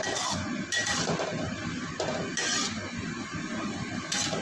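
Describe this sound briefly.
Spatula scraping and clinking against a wok in irregular strokes as water spinach is stir-fried, over a steady sizzle from the pan.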